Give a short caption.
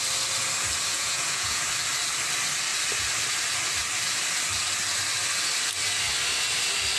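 Electric motor and geared axles of a homemade wired RC truck chassis running with a steady whirring hiss.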